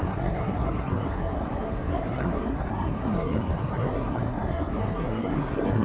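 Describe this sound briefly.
Aprilia RS 457's parallel-twin engine running at a steady cruise, buried under heavy wind rumble on the camera microphone.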